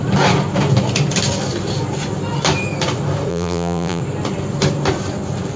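Sheets of paper being folded and creased by hand against a wooden tabletop: short crisp rustles and crackles, the sharpest one a little under two and a half seconds in, over a faint steady low hum.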